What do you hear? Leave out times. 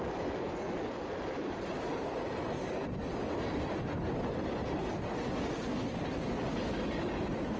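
Freight cars of a Union Pacific manifest train rolling past close by: steady, loud wheel-on-rail noise with clickety-clack as covered hoppers and tank cars pass.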